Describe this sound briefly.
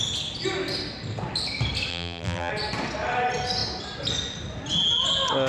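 Basketball game in an echoing gym: a ball bouncing on the hardwood court, with players' and onlookers' voices calling out.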